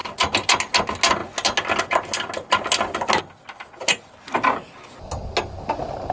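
Metal electrical-conduit poles of a folding blind frame clicking and rattling against each other and their bolted cross joint as they are worked by hand, in a quick run of sharp clicks that thins out after about three seconds. About five seconds in, a steady low rumble takes over.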